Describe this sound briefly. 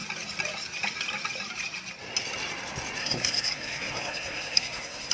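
Wire whisk stirring teriyaki sauce in a pot: faint swishing.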